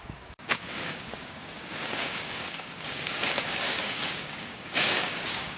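Dry fallen leaves rustling as they are brushed and pushed aside by hand, with a louder burst of rustling about four and a half seconds in.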